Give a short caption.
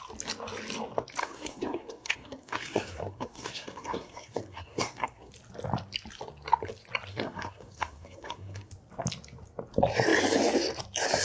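Close-miked wet chewing and lip-smacking of mouthfuls of rice, with a wooden spoon clicking and scraping against brass bowls.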